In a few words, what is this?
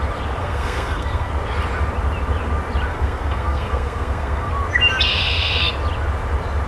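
bird call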